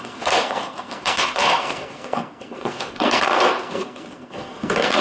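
Cardboard shipping box being opened by hand: its flaps are pulled back and the cardboard scrapes and rustles in about four short bursts, roughly a second apart.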